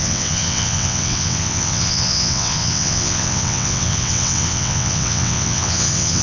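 Insects droning steadily at a high pitch, a little louder near the end, over a low outdoor rumble.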